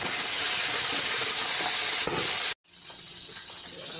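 Pork belly deep-frying in hot oil in an aluminium pot, a loud steady sizzle. It cuts off suddenly a little under three seconds in and comes back quieter.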